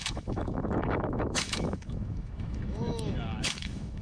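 Three shotgun shots from a semi-automatic shotgun at flying geese: one right at the start, one about one and a half seconds in, and one near the end. A short honk sounds just before the last shot, over steady wind rumble on the microphone.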